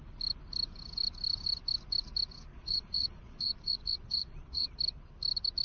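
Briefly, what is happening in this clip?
Field cricket chirping.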